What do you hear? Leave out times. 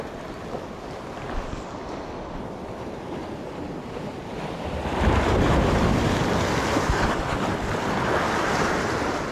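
Sea waves surging and breaking against rocks, with wind buffeting the microphone.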